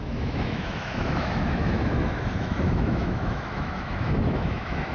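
Wind buffeting the microphone in an irregular low rumble, over a steady hiss of road traffic.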